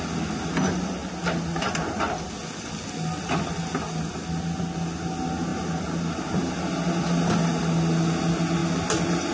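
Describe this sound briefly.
Hydraulic pump motor of a radio-controlled model CAT 336 excavator running with a steady whine that drops out and comes back several times as the boom, arm and bucket are worked. A few sharp clicks come through along the way.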